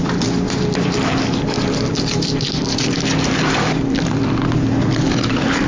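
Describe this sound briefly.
Fillet knife slicing along a whole snapper, cutting through scales, skin and flesh in a run of crackly scraping and tearing strokes. A low steady hum runs underneath.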